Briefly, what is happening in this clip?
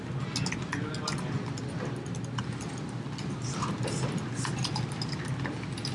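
Typing on a computer keyboard: irregular key clicks as a sentence is typed, over a steady low hum.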